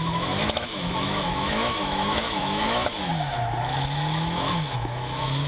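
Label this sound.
car engine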